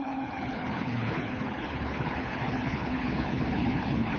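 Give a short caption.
Passenger train hauled by a WAP-7 electric locomotive running past at speed: a loud, steady rush and rumble of wheels on rail. The tail of the locomotive's horn falls in pitch and dies away in the first moments.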